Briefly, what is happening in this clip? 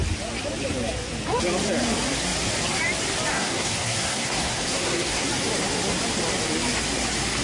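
Indistinct chatter of many people's voices.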